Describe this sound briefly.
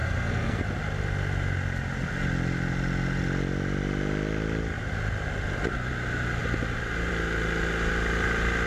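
BMW R1200R LC's boxer-twin engine on the move, its pitch climbing again and again under acceleration and dropping back at gear changes and when the throttle closes, over a steady hiss.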